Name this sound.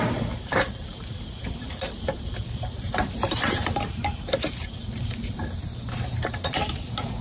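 pliers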